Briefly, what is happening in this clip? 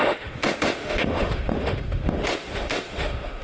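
AR-15 rifle fired at close range, dozens of sharp shots in quick pairs and short strings.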